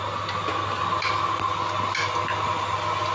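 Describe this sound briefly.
A metal spoon scraping and clinking against a perforated steel skimmer as stiff nimko dough is pressed through it over hot ghee.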